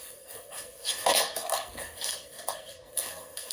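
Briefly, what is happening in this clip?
A chocolate Labrador's claws clicking and scrabbling on a laminate floor during rough play.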